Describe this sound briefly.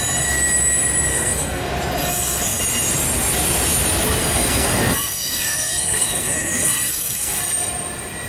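Enclosed autorack freight cars rolling past close by: a steady rumble of steel wheels on rail, with high-pitched wheel squeal coming and going.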